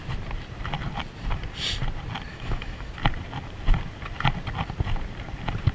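Walking footsteps crunching on a packed snowy trail, an irregular run of short crunches, with a brief hiss about one and a half seconds in.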